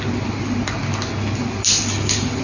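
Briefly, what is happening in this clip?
Tabletop handling noises over a faint low hum: a few light clicks.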